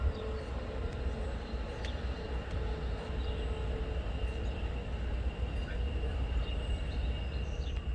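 Low, steady rumble of a distant Norfolk Southern freight train's diesel locomotives approaching. A faint, steady high tone comes in about three and a half seconds in.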